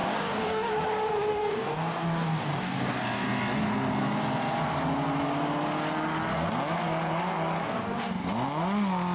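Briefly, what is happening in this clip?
Several bilcross race cars running together, their engines revving up and dropping back again and again through the corners.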